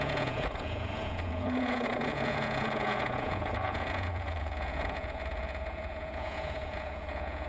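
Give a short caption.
Motorcycle engine revving up and falling back through the gears while riding, with wind rushing over the microphone.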